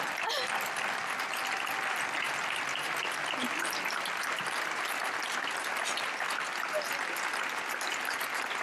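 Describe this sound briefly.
Applause from a large audience, many hands clapping steadily through the whole stretch.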